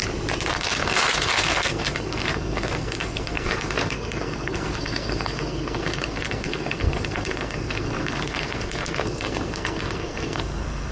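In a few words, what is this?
handling noises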